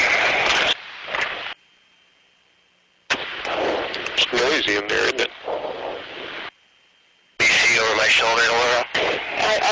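Crew intercom audio cutting in and out abruptly: noisy, crackling stretches with clicks and muffled voices, broken twice by dead silence, once early on for about a second and a half and again briefly near the end.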